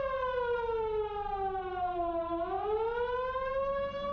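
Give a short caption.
Launch-site warning siren wailing in slow cycles.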